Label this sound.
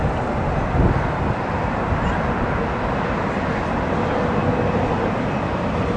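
jet airliner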